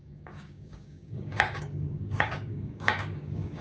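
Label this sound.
knife chopping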